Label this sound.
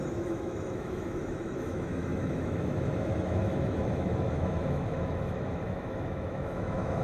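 ambient drone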